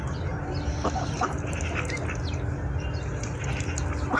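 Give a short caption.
White domestic ducks quacking on a pond.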